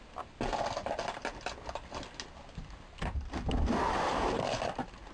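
Scraping, rubbing and knocking of wood and debris as someone moves through a cluttered room. A denser stretch of scraping with heavy thumps comes about three seconds in.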